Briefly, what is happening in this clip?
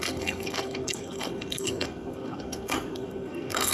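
Close-miked bites and crunchy chewing of whole baby dill pickles, with sharp crunches scattered throughout and wet mouth sounds between them, over a steady low hum.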